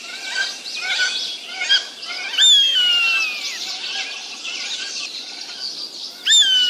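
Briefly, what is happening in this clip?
Bald eagle calling.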